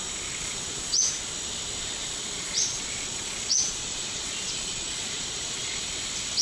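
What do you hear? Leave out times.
Outdoor insect chorus: a steady high drone.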